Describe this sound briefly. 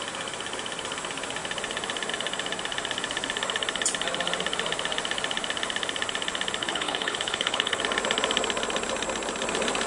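Mini thermal transfer ribbon slitting machine running, its rollers and rewind shaft turning as the ribbon is slit and wound onto paper cores.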